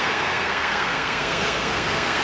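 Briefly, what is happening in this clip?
Road traffic: cars passing one after another, their tyre hiss and engine hum swelling and fading several times over a steady background rush.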